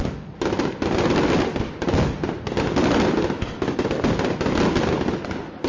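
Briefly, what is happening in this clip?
Aerial fireworks shells bursting in a near-continuous barrage: rapid, overlapping bangs with only brief dips between clusters. The bangs are loud enough to reach the phone microphone's limit on the peaks.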